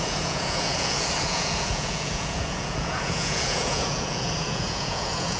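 Dyson Omniglide cordless vacuum cleaner running as it is steered across a hard floor: a steady rush of suction with a thin high whine that drops in pitch about three and a half seconds in.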